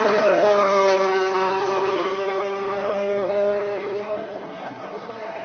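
A Formula 1 car's turbocharged V6 engine going past at speed. The engine note is loudest about half a second in and falls in pitch as the car goes by, then carries on as a steadier, quieter note.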